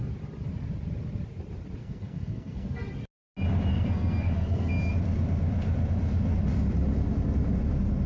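A steady low rumble of traffic; then, after a sudden cut, a louder steady low hum of a bus engine idling at a platform stop, heard from inside the bus, with a few short high beeps just after the cut.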